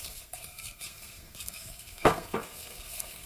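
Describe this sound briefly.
Wire whisk beating a cream cheese mixture in a glass mixing bowl: a fast, irregular run of light clicks and scrapes as the wires strike the glass.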